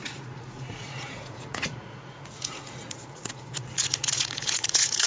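Foil wrapper of a Donruss baseball card pack crinkling loudly as it is twisted and torn open by hand, starting about four seconds in. Before that, quieter rubbing and a couple of clicks of cards being handled.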